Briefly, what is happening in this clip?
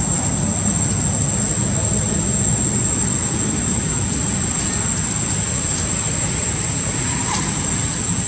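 Steady high-pitched insect chorus, shrilling without a break, over a low rumble.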